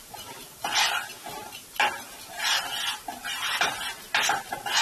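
A utensil stirring melting chocolate in a small metal saucepan on a stovetop burner: scraping strokes around the pan, with sharp clinks against the metal every second or so.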